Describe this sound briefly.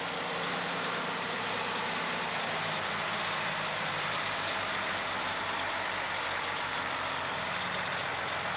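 Heavy diesel truck engine running steadily.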